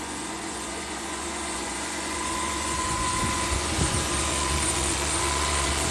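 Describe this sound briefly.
John Deere F935 front mower's engine running steadily while it works a front loader bucket.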